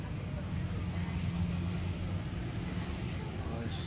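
A steady low rumble, with people talking in the background and a few faint light clicks.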